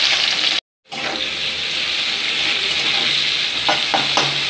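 Chopped onions sizzling as they fry in hot oil in a metal kadai, a steady hiss that drops out briefly about a second in. A few sharp clinks sound near the end as the onions are stirred.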